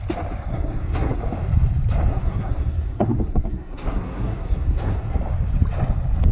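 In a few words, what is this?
fish trap splash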